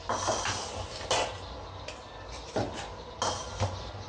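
Red silicone spatula stirring a thick cheese-and-cream sauce in a non-stick pan, with irregular sharp knocks and scrapes against the pan, the loudest about one and a half seconds in.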